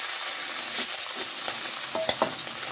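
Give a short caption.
Oil sizzling in a metal karai as fried fish-head pieces are lifted out, with a metal spatula scraping and clinking against the pan several times.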